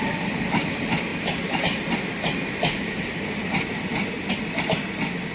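Passenger coaches of an Indian Railways express rolling past with a steady rumble, their wheels knocking over the rail joints about two or three times a second. The last of the locomotive's horn fades out in the first half-second.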